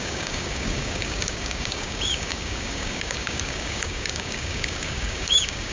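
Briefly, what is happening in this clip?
Steady wind and rain noise with scattered sharp clicks.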